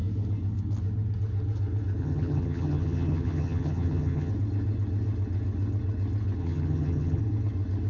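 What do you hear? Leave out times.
1981 Dodge D150's built 318 V8, with a bigger cam, idling through a 3-inch Flowmaster exhaust, heard right at the tailpipe: a steady, loud, deep pulsing rumble.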